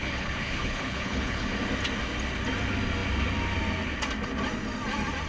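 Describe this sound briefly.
Side-by-side UTV's engine running under way on a rough dirt trail.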